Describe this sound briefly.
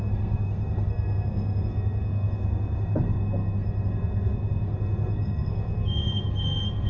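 Class 376 electric train standing at a platform, its equipment giving a steady low hum.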